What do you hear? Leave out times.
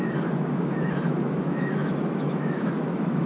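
Outdoor ambience at a pond: a steady low rush of background noise, with a bird calling over it in a series of short, falling chirps, in two runs.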